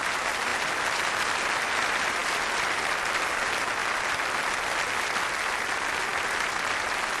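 Audience applauding steadily, cutting off abruptly near the end.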